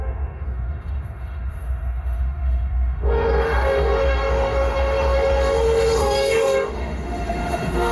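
Norfolk Southern freight train's lead diesel locomotive sounding a long blast on its multi-note air horn, held for about three and a half seconds starting a few seconds in, with another blast beginning near the end. The locomotives' diesel engines make a steady low rumble underneath as the train closes in.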